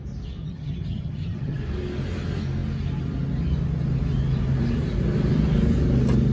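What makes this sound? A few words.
vehicle engine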